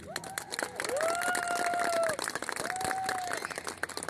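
Spectators clapping at the end of a rhythmic gymnastics routine, with a high voice calling out two long held shouts in the middle.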